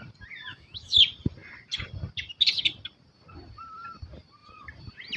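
Short high-pitched animal chirps and squeaks, the loudest about a second in and again near three seconds, over soft scuffling.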